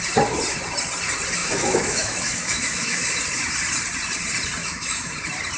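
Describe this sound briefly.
Dense, steady chatter of a huge flock of small birds overhead.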